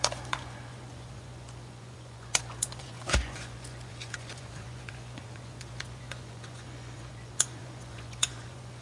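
Scattered small clicks and taps of a plastic jointed doll and its cardboard packaging being handled, with a duller knock about three seconds in, over a faint steady low hum.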